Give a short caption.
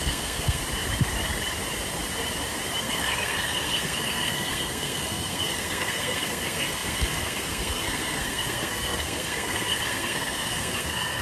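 Outdoor evening ambience: a steady, high-pitched chorus of distant calling animals.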